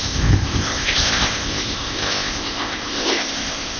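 Wind buffeting the microphone of a moving action camera, over a steady hiss of snow sliding and scraping underfoot as the wearer rides down a groomed slope, with a few brief louder swells of scraping.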